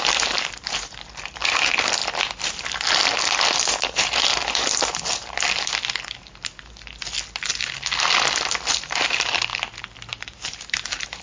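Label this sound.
slime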